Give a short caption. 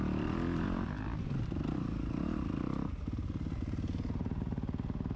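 Dirt bike engine running and revving under load.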